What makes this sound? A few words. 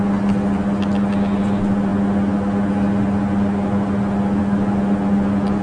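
hum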